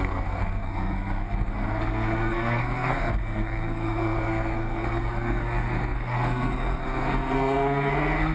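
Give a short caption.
Two-stroke racing kart engine heard from an onboard camera.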